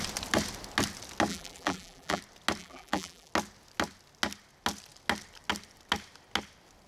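Condor Woodlaw bushcraft knife chopping into the base of a standing sapling: about sixteen sharp, evenly spaced strikes into the wood, a little over two a second, stopping about two-thirds of the way through.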